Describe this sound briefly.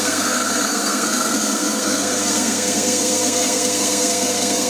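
FDB Maschinen Turner 250x550 bench lathe running with its chuck spinning while a cutter cuts the metal chuck key held in it.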